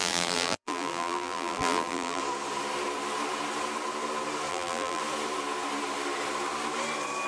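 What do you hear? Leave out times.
Motorcycle engine running at high revs as a rider circles the vertical wooden wall of a Wall of Death drome.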